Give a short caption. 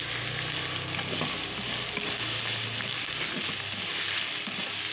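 Minced garlic and chopped onion sizzling in hot oil, being sautéed so the garlic releases its aroma. The sizzle is a steady hiss.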